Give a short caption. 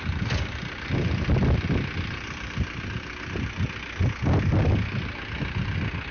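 A vehicle engine running at idle, a loud uneven low rumble that surges and dips irregularly.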